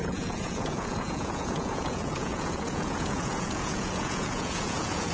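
Loud, steady wind rush buffeting the microphone of a moving vehicle, with the vehicle's running noise underneath.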